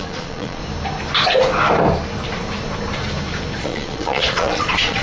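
Bath water sloshing and splashing as people shift about in a filled bathtub, in short bursts about one and a half seconds in and again around four to five seconds.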